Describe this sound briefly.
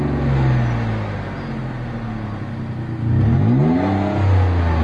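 Ford F-150's 3.5L EcoBoost twin-turbo V6 through a Flowmaster Force II cat-back exhaust with a 70 Series muffler.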